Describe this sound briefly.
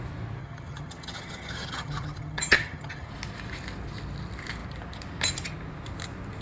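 Steel spoon scraping seeds and pith out of slit green chillies on a plastic cutting board: scattered light clicks and taps.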